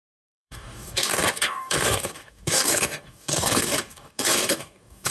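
Steel spade driven into loose MOT type 1 crushed-stone sub-base, crunching and scraping through the gravel in six strokes, about one a second.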